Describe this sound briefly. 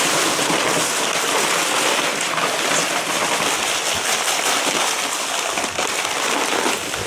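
Dry concrete mix pouring from a paper sack into a post hole: a steady gritty hiss speckled with many small ticks of grit and gravel.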